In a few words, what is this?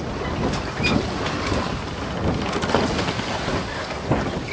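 wind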